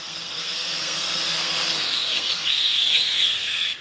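MJX X601H hexacopter's six motors and propellers whining, growing louder as the drone comes close. About halfway through, the pitch starts wavering up and down as the motors change speed while it is caught and held by hand. The sound then cuts off suddenly.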